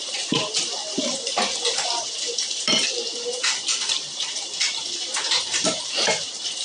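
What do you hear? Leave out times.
Eating and drinking at a table: sips of coffee from a small glass and chewing, with scattered sharp clicks and clinks of the glass and spoon against the bowl and table.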